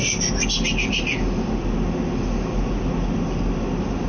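Plastic measuring spoon stirring coffee in a glass tumbler: a quick run of soft scraping strokes, several a second, over the first second and a half, then only a low room hum.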